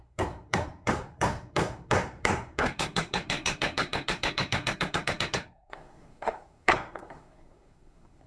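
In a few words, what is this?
woodworking tools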